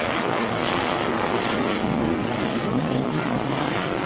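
Jet engine noise from an F-16 fighter flying past: a loud, steady roar.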